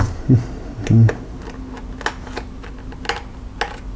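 Scattered light clicks and taps, about half a dozen, from handling the white plastic case of an ASUS R103B netbook as it is tilted up on its edge and a small screw is picked up from the table.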